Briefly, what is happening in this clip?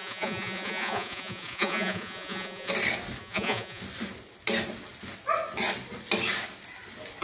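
Metal spatula scraping and knocking against a metal kadai as boiled whole green moong is stirred and fried in onion-tomato masala, over a frying sizzle.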